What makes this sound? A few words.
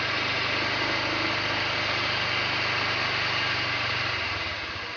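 engine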